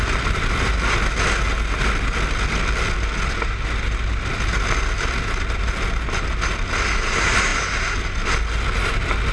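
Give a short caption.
Steady wind rush and buffeting on a motorcycle-mounted action camera's microphone while riding at road speed, over the motorcycle's engine and tyre noise.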